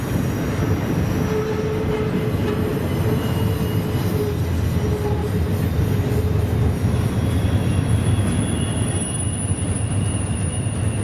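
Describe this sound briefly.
Norfolk Southern intermodal freight train's cars rolling through a sharp curve, a steady low rumble with wheel flanges squealing against the rails. The squeal is a shifting set of high-pitched whines that come and go, alongside a steady lower tone.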